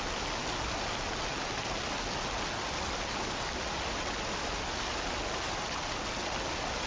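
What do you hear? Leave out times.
Steady rain, an even continuous hiss.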